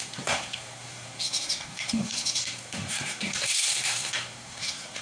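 Light clicks and scrapes of a measuring rule and pen being handled against a paper-covered wall, with a louder scratchy rustle about three and a half seconds in.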